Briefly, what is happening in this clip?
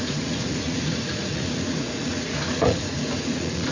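Pots and metal utensils clanking now and then over a steady low hum.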